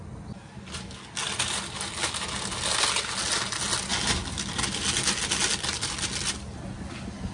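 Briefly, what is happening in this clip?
Water poured and sloshing into a steel cooking pot on a gas stove, with a few clinks of the pot and utensils against the stove.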